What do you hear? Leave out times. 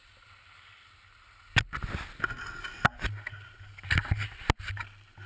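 Action camera on a hand-held pole: a faint steady hiss.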